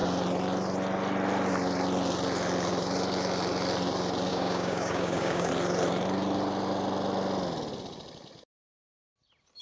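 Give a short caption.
Troy-Bilt 21-inch push mower's Honda engine running steadily while cutting tall brome grass.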